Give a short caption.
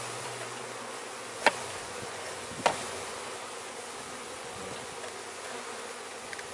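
A mass of honeybees buzzing steadily, stirred up as they are dumped out of their package box into the hive.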